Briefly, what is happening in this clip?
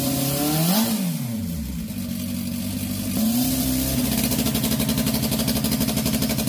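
Honda CB750 inline-four motorcycle engine running on a stand and revved by hand.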